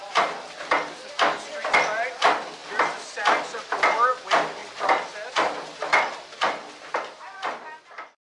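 Stamp mill running, its heavy stamps dropping in a steady rhythm of about two blows a second with a clanking ring after each. The sound cuts off suddenly about eight seconds in.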